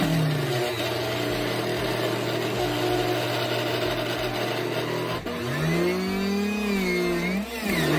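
Mueller centrifugal juicer switched on, its motor starting abruptly and running with a steady hum. About five seconds in, the pitch drops and wavers up and down as the motor labours under produce being pushed down the feed chute.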